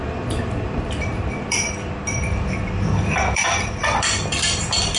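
Cutlery clinking against a plate: a few light taps, then a quick run of ringing clinks starting about three and a half seconds in.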